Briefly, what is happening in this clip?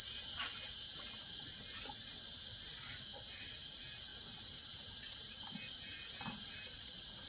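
A steady, high-pitched insect chorus that never lets up, with a few faint clicks underneath.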